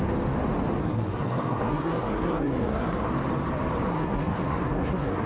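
A car on the move: steady road and engine noise with a heavy low rumble.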